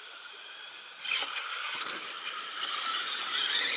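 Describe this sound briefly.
Traxxas Summit RC truck with a Castle Mamba Monster 2 brushless system driving hard: a high whine from the electric motor and gears that rises and falls with the throttle, loudest in two long runs with a quieter stretch between. Short clicks and rattles come from the tyres on gravel and stones.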